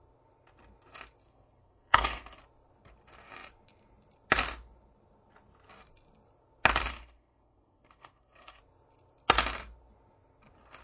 Sound effects > Objects / House appliances
OBJKey-Blue Snowball Microphone, CU Keys Drop, Pick Up Nicholas Judy TDC
Keys dropping and picking up.